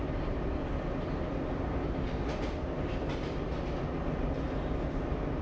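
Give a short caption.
Budapest M2 metro car heard from inside while running at speed.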